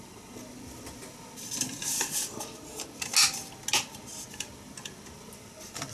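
Keys being pressed on the Poqet PC palmtop's keyboard: a light rustling clatter about two seconds in, then two sharp clicks about half a second apart, and a few fainter ticks near the end.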